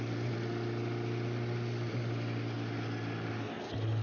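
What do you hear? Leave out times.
Vehicle engine running steadily under a haze of wind noise, its note sinking slowly.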